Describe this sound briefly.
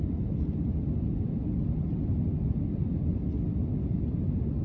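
Airbus A321 cabin noise at a window seat in climb: a steady, low rumble of the engines and airflow that stays even throughout.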